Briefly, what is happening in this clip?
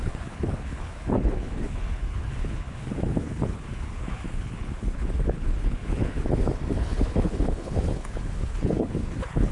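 Strong wind buffeting the microphone over the wash of waves along a sailboat's hull as it runs downwind in rough sea.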